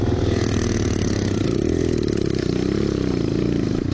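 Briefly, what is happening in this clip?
Small pit bike engine revving up and down constantly as it is ridden over rough dirt trail, its pitch rising and falling with each throttle change. The bike's chassis clatters and rattles over the bumps and ruts.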